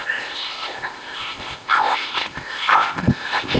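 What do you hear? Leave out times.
Two dogs, a Keeshond/Shepherd mix and a small Pug mix, vocalizing in play as they tug at a plush toy, with a string of short sounds.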